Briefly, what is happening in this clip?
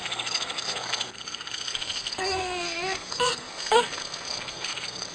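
A series of short pitched animal calls over a faint steady background.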